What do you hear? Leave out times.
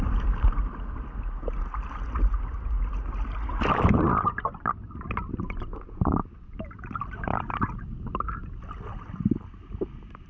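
Water gurgling and sloshing in uneven bursts, swelling and fading throughout.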